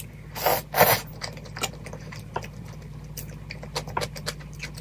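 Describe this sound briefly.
Close-up chewing and biting of pan-fried dumplings and jjajang cup-ramyeon noodles, with many small clicks.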